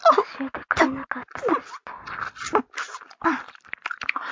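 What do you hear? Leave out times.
Close-miked ASMR mouth sounds: a steady run of wet sucking and slurping clicks, with short muffled moans and hums in between.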